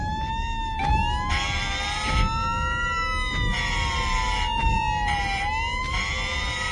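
Several emergency-vehicle sirens wailing at once, their pitches slowly rising and falling and crossing each other, over a low rumble.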